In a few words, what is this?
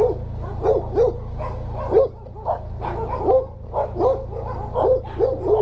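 dog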